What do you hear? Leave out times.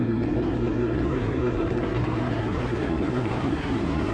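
Can-Am Renegade 1000R ATV's V-twin engine, ECU-remapped and fitted with dual Two Brothers exhausts, running hard at road speed.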